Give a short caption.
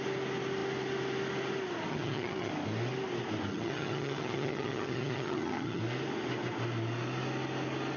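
Diesel engine of a four-wheel-drive Mack cab-over truck pulling hard up a muddy track, running at a steady pitch that dips and recovers several times.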